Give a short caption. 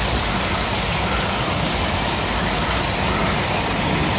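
Steady splashing of water falling from a koi pond's filter outlet into the pond.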